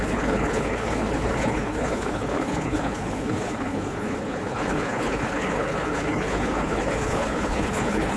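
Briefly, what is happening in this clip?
Van engine and road noise heard from inside the cabin while driving through town traffic, steady throughout.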